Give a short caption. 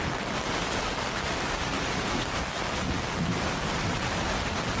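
Heavy rain falling steadily on banana leaves and palm fronds, a dense even hiss. Several low rumbles come and go underneath it.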